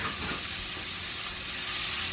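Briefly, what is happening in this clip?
Sliced onions sizzling in hot oil in a skillet, a steady hiss as their water cooks off, with a few light knocks as they are stirred.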